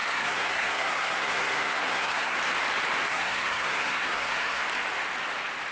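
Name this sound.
audience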